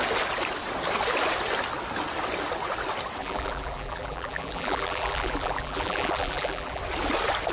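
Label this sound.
ocean waves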